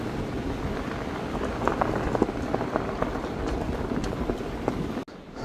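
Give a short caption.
Fat knobbly tyres of an electric bike rolling over a gravel and dirt track: a dense crunching crackle with small stones ticking, over a faint steady hum.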